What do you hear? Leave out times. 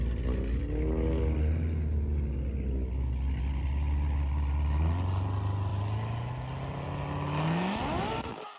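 A car engine running loud at low revs with its pitch wavering.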